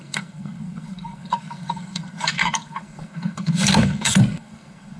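Savage Model 110 Precision bolt-action rifle being loaded and its bolt worked: scattered light metallic clicks, then two louder clacks about half a second apart near the end.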